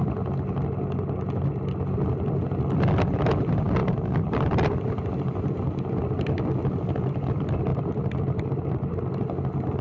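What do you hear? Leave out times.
Road vehicle's engine running while driving, heard from inside the cabin, over the hiss of tyres on a wet road.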